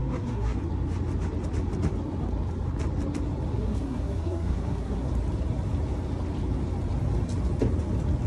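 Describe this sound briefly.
Fishing boat's engine running, a steady low hum under light water noise.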